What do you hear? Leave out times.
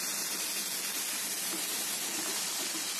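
Hot oil sizzling in a nonstick pan as a heap of chopped amaranthus leaves is tipped in on top of frying onions, a steady hiss.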